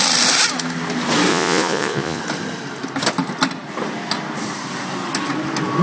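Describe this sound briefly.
Pneumatic wheel guns rattling in short bursts during a race car's tyre change.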